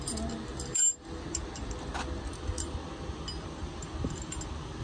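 Light metallic clinks and taps of tools and metal parts being handled, with one sharper, ringing knock about a second in, over a steady low background noise.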